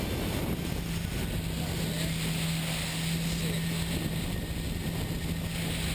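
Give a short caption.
Steady drone of the jet ski engine that drives a flyboard, held at constant revs, under the rush of water jets and wind buffeting the microphone.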